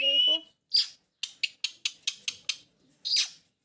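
Pet plum-headed parakeet whistling and calling. A rising whistled note opens, then a sharp high squawk, a quick run of about eight short clicking chirps, and another squawk.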